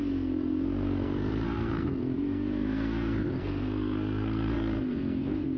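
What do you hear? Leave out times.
Yamaha Raptor 700 quad's single-cylinder four-stroke engine running under way while being ridden, its pitch rising and falling again and again as the throttle is opened and closed.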